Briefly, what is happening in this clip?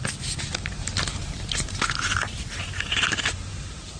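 Yellow plastic Kinder Surprise toy capsule handled and prised open by hand.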